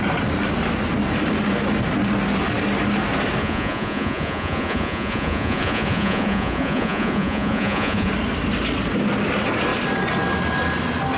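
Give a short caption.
Diesel engine of an Isuzu dump truck running as it rolls slowly over gravel.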